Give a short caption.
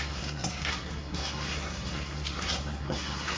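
Wet squelching and squishing of raw cubed pork being mixed by hand with salt, spices and vinegar in a plastic tub, in quick irregular squelches over a steady low hum.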